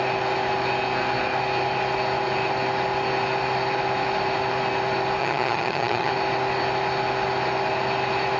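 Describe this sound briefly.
Brushless electric motor spinning a 9x6 pusher propeller on an X-UAV Talon RC plane at steady cruise throttle, heard from on board as a constant propeller buzz over rushing airflow.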